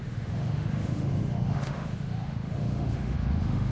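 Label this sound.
truck engine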